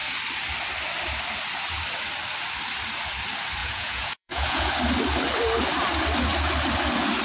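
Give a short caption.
Shallow stream running and splashing over mossy rocks in small cascades, a steady rush of water.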